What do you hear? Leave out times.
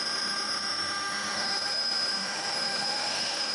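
Self-built CNC milling machine with an end mill cutting a metal plate: a steady machining noise with a hiss beneath and several steady high whining tones.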